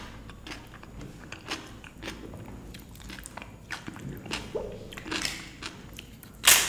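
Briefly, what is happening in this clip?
A person eating dal and rice up close, with wet chewing and repeated mouth smacks and clicks.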